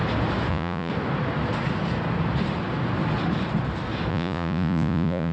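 Steady rumble and rail noise heard from inside a moving diesel-hauled commuter train coach, with a few faint ticks from the wheels over the track.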